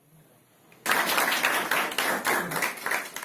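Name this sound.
applause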